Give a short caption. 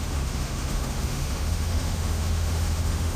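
Heavy rain on a moving car's windshield and body, over the steady low rumble of the car driving on a wet road.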